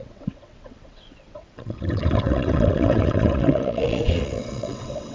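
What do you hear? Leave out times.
Scuba diver breathing through a regulator underwater: a hissing inhale.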